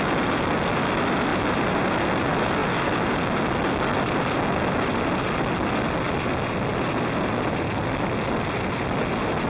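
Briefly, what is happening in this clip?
Steady rush of wind over the microphone mixed with engine and road noise from a touring motorcycle cruising at a constant speed.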